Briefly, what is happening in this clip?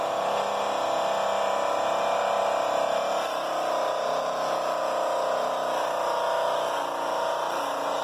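Handheld power polisher running steadily with its pad pressed against a truck drive wheel's polished aluminium rim, during the first-cut stage of polishing. The whine wavers slightly as the pad is worked over the metal.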